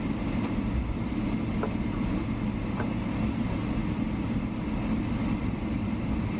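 Steady low rumble and engine noise of a Boeing 777-300 airliner heard inside the passenger cabin as it rolls along the ground after landing.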